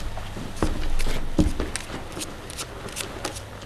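A few soft knocks as an electric guitar is set down, then a run of light clicks from playing cards being handled.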